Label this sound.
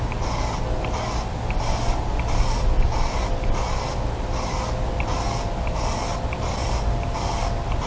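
aerosol spray can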